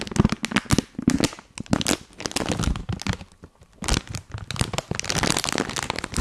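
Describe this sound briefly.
A Doritos chip bag of metallised plastic film being crinkled and scrunched in the hands close to a microphone. It makes dense, irregular crackling in bursts.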